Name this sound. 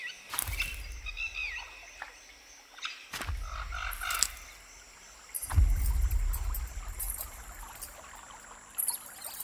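birds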